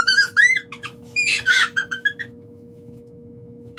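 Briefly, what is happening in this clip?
Two women laughing hard in high-pitched, squealing fits.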